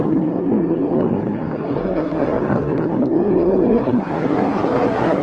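Airflow rushing over the onboard camera of a radio-controlled Ka8b scale glider in gliding flight: a steady wind noise that swells and eases a little, with no motor tone.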